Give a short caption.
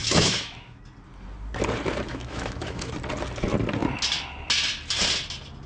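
Dungeness crabs being cleaned: a string of cracks and knocks as the shells are broken apart.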